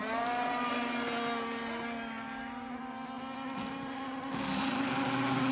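Radio-controlled speedboats running flat out, their motors giving a high, buzzing whine whose pitch dips and then climbs just after the start before holding steady. Near the end it grows louder with added hiss.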